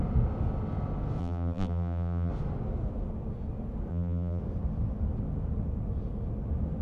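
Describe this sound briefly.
Road and engine noise inside a moving Toyota Crown's cabin.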